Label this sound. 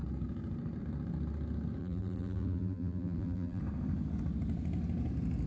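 motorcycle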